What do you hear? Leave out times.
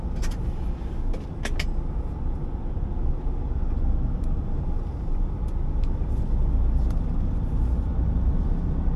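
Heavy truck's engine and road noise heard from inside the cab: a steady low rumble.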